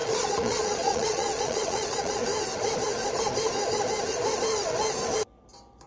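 Stand mixer motor running steadily while its dough hook kneads butter into brioche dough. The mixer sound stops abruptly about five and a half seconds in, leaving near quiet with faint handling noises.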